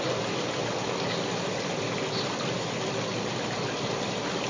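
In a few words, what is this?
waterfall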